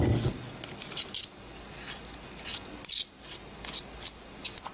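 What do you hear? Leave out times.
Metal spoon scraping butter out of a steel bowl and into bread dough in a plastic mixing bowl: scattered short scrapes and clicks.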